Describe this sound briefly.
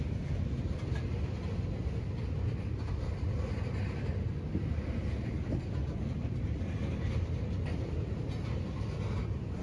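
Tank cars of a CSX ethanol freight train rolling past: a steady low rumble of steel wheels on the rails, with recurring clatter from the wheels and couplers.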